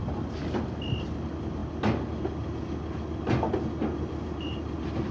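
Steady hum of self-service car wash machinery, with two short high beeps from the coin-operated wash controls, one about a second in and one near the end, and a couple of sharp knocks between them.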